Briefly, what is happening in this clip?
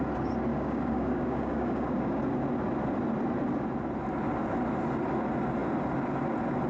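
Steady jet engine and airflow drone of a Boeing 757-300 airliner, heard from inside the passenger cabin.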